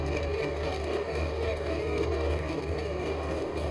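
Small electric countertop blender running steadily, grinding falsa berries in a little water into pulp for falsa sharbat.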